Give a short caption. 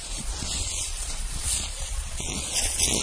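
Nylon tent fabric rustling and a tent door zipper being worked, in irregular bursts of crackling and scraping.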